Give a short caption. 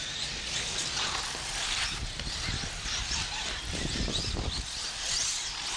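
Electric 1/8-scale off-road RC buggies running on a dirt track, a light hiss and whir that comes and goes as they pass, over an uneven wind rumble on the microphone.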